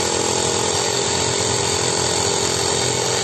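Portable electric air compressor of the handheld tyre-inflator type running steadily, its motor and pump humming evenly as it pumps air to build pressure in a diaphragm pressure gauge.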